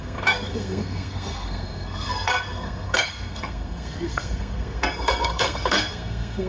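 Japanese ceramic plates clinking against each other as they are handled and set down: a scattering of sharp, ringing clinks, with a quick run of them about four and a half to five and a half seconds in.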